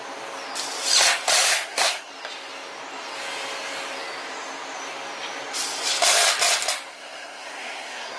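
Cordless drill-driver driving screws through a steel hinge into a wooden frame in short bursts: a few quick runs about a second in, then a longer run of bursts around six to seven seconds, over a steady hiss.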